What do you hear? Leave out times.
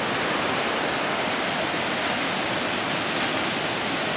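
Ocean surf breaking.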